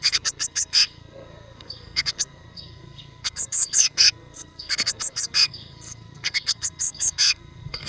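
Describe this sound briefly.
Blue tit nestlings, nearly fledged, calling in the nest box with short, high-pitched cheeps repeated over and over.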